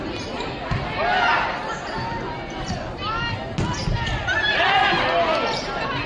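Athletic shoes squeaking on a hardwood gym floor in short, high squeaks, with a few sharp knocks of a volleyball, over the voices of people in the hall.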